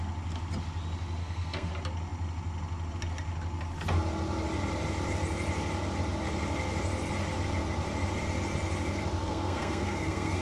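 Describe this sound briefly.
Sunnen honing machine's motor running steadily.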